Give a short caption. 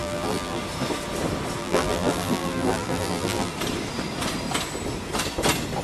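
A train's wheels rolling slowly over rail joints and pointwork, with a steady run of clicks and clatter and some wheel squeal.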